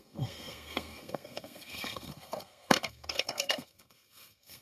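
Supplies rattling and clinking inside a white plastic bucket as it is tipped and rummaged through, with one sharp knock about three seconds in.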